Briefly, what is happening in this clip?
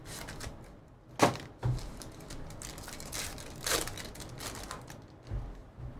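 Plastic shrink-wrap and foil trading-card packs being torn and crinkled by hand, in short rustles and scattered sharp clicks.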